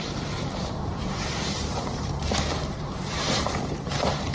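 Wet perforated car wash sponge squeezed and kneaded in gloved hands, working laundry gel detergent into thick lather: soft squishing and rubbing with fizzing foam, and a sharp wet click near the end.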